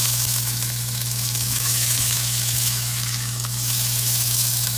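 Sliced onions sizzling in hot vegetable oil in a metal pan as they are scooped out with a spatula, with a few faint scrapes and clicks of the utensil.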